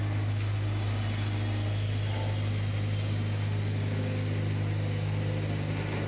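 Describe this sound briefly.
Vibrating table of a concrete tile-making machine running: a loud, steady low hum with no change in pitch.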